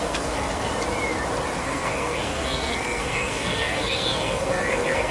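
Small songbirds twittering: short chirps, some rising and some falling, clustered between about one and a half and four and a half seconds in, over a steady background hiss with a faint low hum.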